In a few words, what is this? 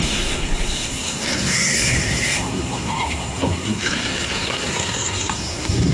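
bird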